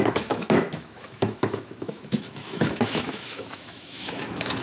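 A cardboard box being opened by hand: the lid and flaps scraping and knocking, then hands rustling through the crumpled packing paper inside, a run of irregular scrapes and crinkles.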